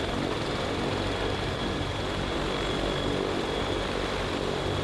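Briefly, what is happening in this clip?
CH-53K King Stallion heavy-lift helicopter, its three turboshaft engines and rotors running steadily. First it is heard from inside the cabin in flight, with a high turbine whine over a low drone.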